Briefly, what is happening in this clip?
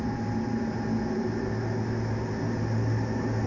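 Cockpit noise of an A-10 Thunderbolt II in aerobatic flight: a loud, steady rush of airflow with the whine of its twin TF34 turbofan engines.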